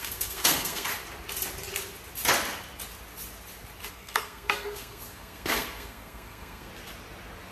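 A wooden stick knocking and scraping against the top of a rusty, long-neglected Chevrolet 283 small-block V8. There are about half a dozen sharp knocks at uneven intervals, the loudest about two seconds in.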